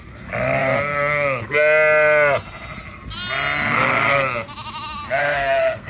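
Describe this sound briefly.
Sheep bleating, one wavering call after another.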